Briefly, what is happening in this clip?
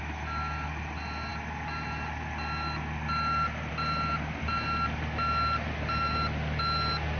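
Komatsu D31EX crawler bulldozer reversing.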